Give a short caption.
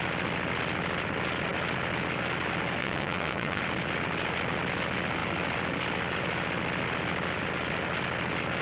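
Racing motorboat engines running, with a steady hum and hiss underneath.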